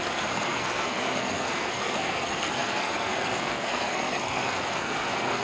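Muddy floodwater rushing and churning in a steady, loud roar of water.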